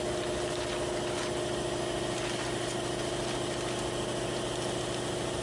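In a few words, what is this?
motor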